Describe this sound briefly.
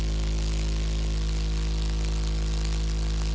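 Toro Tech Force 8 car subwoofer playing a steady, very deep bass test tone at about 800 watts for an SPL run, reaching 144.34 dB, heard inside the vehicle's cabin.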